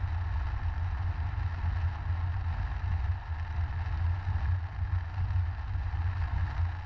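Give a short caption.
Car driving through heavy rain, heard from inside the cabin: a steady low engine and road rumble under an even hiss of rain and tyre spray on the car.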